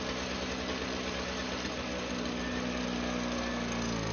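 Two-stroke engine of a Toro CCR2000 single-stage snowblower running steadily on a newly replaced carburetor, still clearing the old gas left in it. Its pitch dips slightly near the end.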